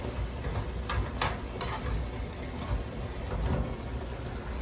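Broccoli rabe and garlic sizzling in hot olive oil in a frying pan while being stirred, with three sharp clicks of the utensil against the pan about a second in.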